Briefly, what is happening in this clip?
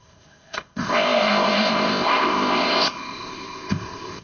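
End mill on a milling machine cutting into a small metal block held in a vise, in two passes with a steady ringing tone.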